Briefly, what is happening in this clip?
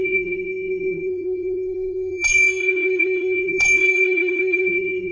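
Sparse soundtrack of struck, bell-like ringing tones: nine strikes at irregular intervals, each ringing out and dying away, over a steady lower hum-like tone.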